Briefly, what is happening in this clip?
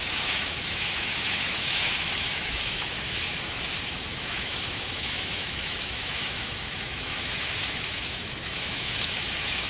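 Beef steak sizzling and crackling on a cast-iron griddle plate over a charcoal grill.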